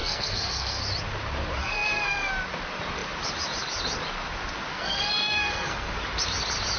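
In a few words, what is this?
cat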